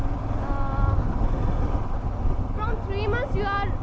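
Motorcycle on the move: a steady low rumble of engine and wind noise, with faint voices talking over it about a second in and again near the end.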